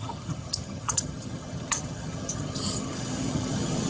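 A few scattered sharp clicks and taps, then a motor vehicle approaching, its engine hum growing louder over the last second or two.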